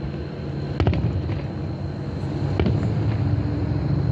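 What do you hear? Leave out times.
Aerial fireworks bursting at a distance: irregular bangs and crackles over a steady low rumble.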